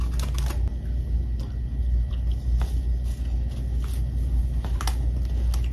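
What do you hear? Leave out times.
Freezer frost being scraped and crunched: many small crackles over a steady low hum.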